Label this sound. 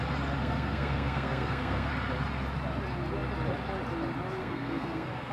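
engine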